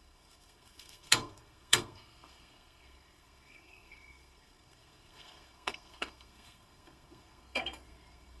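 Click-type torque wrench clicking twice, about half a second apart, signalling that the new upper ball joint has reached its set torque of 105 Nm. A few fainter metal clicks follow.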